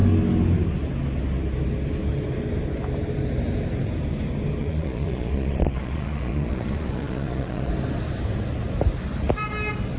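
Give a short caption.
City street traffic.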